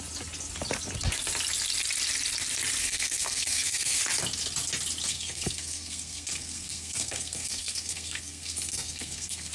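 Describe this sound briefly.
Kitchen food-preparation sounds: a steady hiss with many small clicks and taps, in a few edited stretches.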